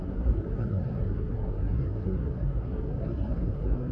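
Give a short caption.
Steady low rumble inside the passenger cabin of an Airbus A220-100 airliner: the noise of its Pratt & Whitney PW1500G geared turbofan engines and the air rushing past the fuselage, even and unchanging throughout.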